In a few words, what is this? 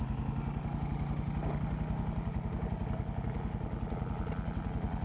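ATV engine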